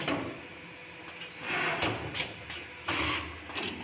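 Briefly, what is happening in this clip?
Automatic ferrule-marking and lug-crimping machine for switchgear cable running: irregular sharp clicks and clacks from its pneumatic grippers and mechanisms.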